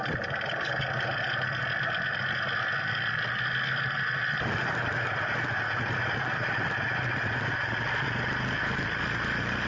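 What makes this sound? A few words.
motorized bicycle engine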